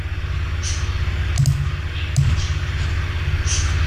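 Two sharp computer mouse clicks, a little under a second apart, over a low steady hum.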